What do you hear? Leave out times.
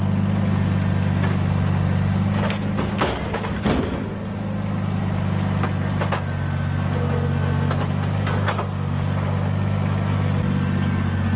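Compact tractor's diesel engine running steadily as it works its front loader, with several sharp clanks and knocks.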